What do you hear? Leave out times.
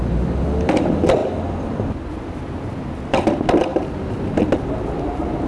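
Skateboard clacking on asphalt during kickflip attempts.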